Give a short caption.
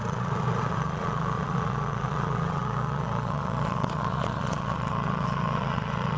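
Lawn tractor's engine running steadily at an even speed.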